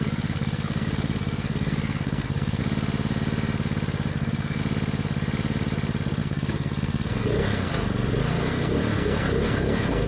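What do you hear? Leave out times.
Engine of a custom Craftsman riding mud mower running steadily.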